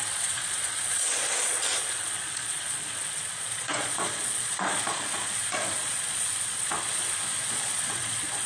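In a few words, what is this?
frying pan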